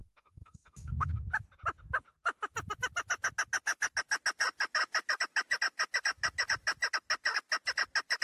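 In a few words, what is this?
chukar partridge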